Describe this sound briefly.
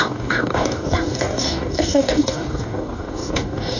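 One-month-old kitten purring steadily, close to the microphone, with a few faint soft clicks and rustles.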